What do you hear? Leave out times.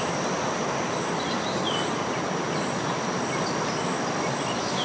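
Outdoor ambience at a pond.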